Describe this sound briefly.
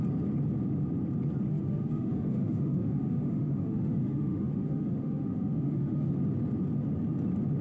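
Steady cabin noise of an airliner's jet engines and rushing air, heard from a window seat as the plane climbs: a dense low rumble with a thin steady tone on top.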